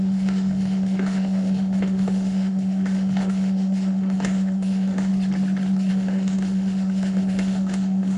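A steady low hum, with faint, scattered light clicks of a screwdriver turning out a screw in a car's door trim panel.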